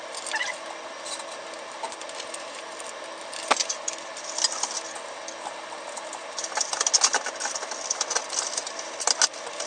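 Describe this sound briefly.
Wires being tucked away and the sheet-metal ballast cover of a fluorescent light fixture being fitted back on.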